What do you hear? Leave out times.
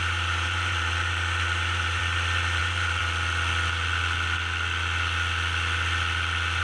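Paramotor engine and propeller running steadily in flight: a constant low drone with a higher whine over it, its pitch shifting slightly now and then.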